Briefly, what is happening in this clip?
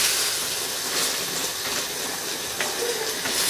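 Beef keema and tomato purée sizzling in a steel pot while being stirred with a wooden spoon.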